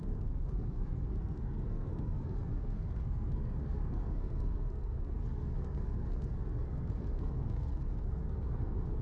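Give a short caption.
A car driving on a wet road in the rain: a steady low rumble of engine and tyres.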